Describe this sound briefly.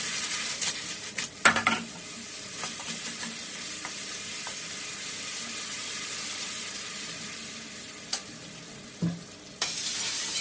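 Pork in coconut-milk sauce simmering and sizzling in a wok, a steady hiss, with a few sharp clicks and knocks against the pan.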